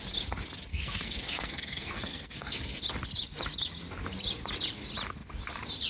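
Small birds chirping in quick, repeated short calls, over the steady footsteps of someone walking on a paved pavement, about two steps a second.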